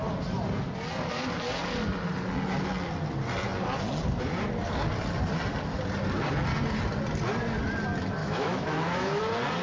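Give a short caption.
Several banger racing cars' engines revving up and easing off again and again as they drive on a loose shale track, with short knocks and clatters among them.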